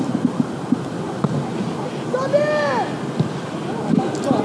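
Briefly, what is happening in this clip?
Pitch-side sound of a football match: light thumps of feet and ball on grass.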